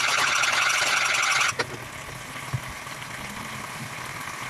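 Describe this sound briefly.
Coconut cream boiling down in a pan, bubbling and crackling as it reduces toward latik.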